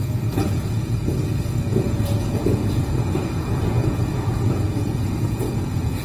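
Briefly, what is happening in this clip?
A steady low rumble.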